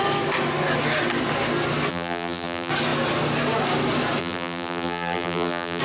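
Busy buffet-line ambience: a steady low hum with background voices, and now and then the short clink of serving utensils against metal pans.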